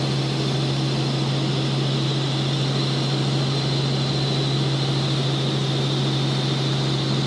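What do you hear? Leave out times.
Helicopter in flight heard from inside the cabin: a constant low drone with a steady high whine over a rushing hiss, unchanging throughout.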